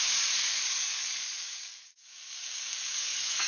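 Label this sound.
frying food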